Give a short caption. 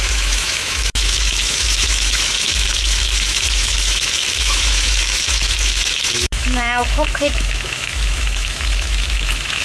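Oil sizzling steadily as stuffed tomatoes fry in a wok, with a metal spatula stirring and scraping them at times. The level jumps abruptly a few times.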